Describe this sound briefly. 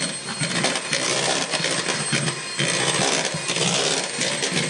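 Electric hand mixer beating egg whites with sugar in a bowl, its metal beaters running with a busy rattling and clattering against the bowl.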